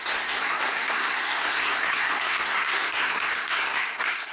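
Audience applauding at the end of a talk, a dense steady clapping that thins out near the end into a few last separate claps.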